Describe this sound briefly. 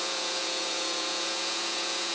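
Wood-Mizer LT40 Hydraulic sawmill engine running steadily.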